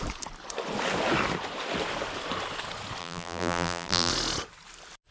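Water splashing and churning as a hooked trout thrashes at the surface close to the angler. It cuts off abruptly near the end.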